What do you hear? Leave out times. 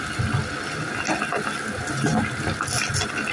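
Water boiling in a stainless steel pot with apple pieces and herbs, giving a faint steady bubbling hiss. A wooden spoon stirs and presses in the pot, and light pops and clicks come at irregular moments.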